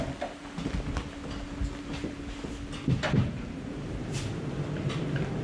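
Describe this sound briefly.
Hand pallet jack rolling and rattling over a truck trailer's floor as a loaded plastic pallet box is pulled aboard.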